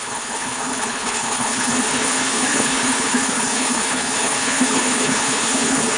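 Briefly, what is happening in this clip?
Homemade metal rotating-flow turbine, built from two stock-pot lids, running on compressed air.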